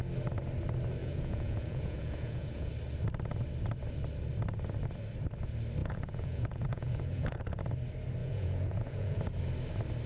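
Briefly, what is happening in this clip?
Sea-Doo GTX 260 iS Limited personal watercraft underway, its supercharged three-cylinder Rotax engine and jet drive giving a loud, steady low rumble. It is picked up by a camera suction-cupped to the craft itself.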